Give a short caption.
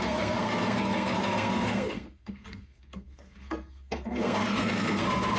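Brother domestic sewing machine stitching an understitch in three runs.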